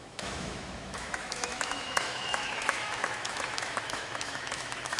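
Two divers entering the pool together with a sudden splash about half a second in, followed by spectators applauding and cheering in a reverberant pool hall.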